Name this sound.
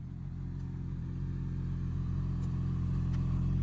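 motorcycle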